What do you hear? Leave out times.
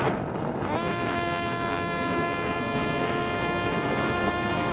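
Parrot Disco fixed-wing drone's electric motor and pusher propeller, heard from on board as a steady high-pitched whine over wind rush on the microphone.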